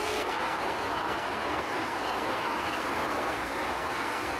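Steady road traffic noise from vehicles on the street; a brighter hiss stops abruptly about half a second in.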